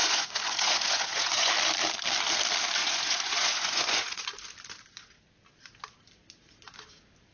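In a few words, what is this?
packaging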